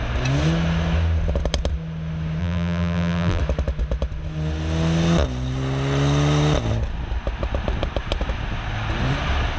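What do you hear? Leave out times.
VW Golf 7R's turbocharged 2.0-litre four-cylinder heard at its quad tailpipes, revving up through several quick gear changes and running back down as the car slows. Its exhaust note is punctuated by a few crackles around the gear changes and on lift-off.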